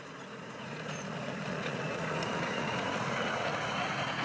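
A heavy vehicle's engine running, a dense mechanical noise that grows gradually louder and begins to fade out right at the end.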